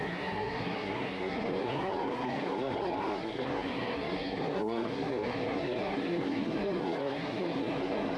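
Two-stroke 500cc motocross bikes racing on the track, their engines revving up and down in rising and falling whines.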